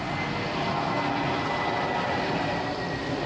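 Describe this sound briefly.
Airbus A320neo's CFM LEAP-1A turbofan engines on approach with gear down, growing louder as the airliner nears, with a high whine that slowly drops in pitch.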